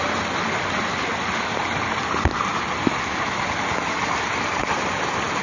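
Steady rushing of running water from a water slide's flow, with one short knock a little under halfway through.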